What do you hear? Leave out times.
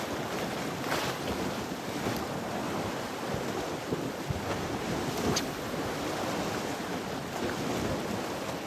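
Choppy sea waves washing against the shore, with wind buffeting the microphone.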